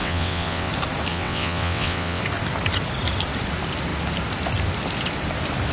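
Several puppies eating cooked rice off a stone: faint, quick smacking and clicking of chewing and licking.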